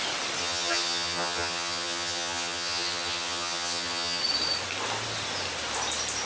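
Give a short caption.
Steady high-pitched trilling of insects in the surrounding vegetation.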